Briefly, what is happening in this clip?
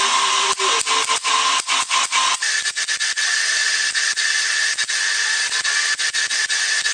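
Small steel parts handled quietly on a steel table.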